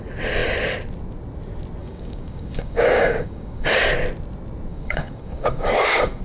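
A person breathing heavily: four or so loud breaths about half a second each, spaced a second or two apart, with faint clicks between.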